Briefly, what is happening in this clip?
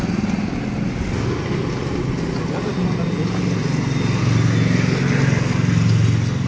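Street traffic: motor vehicles, motorcycles among them, running by on the road, their engine rumble swelling and fading a few times, with indistinct voices.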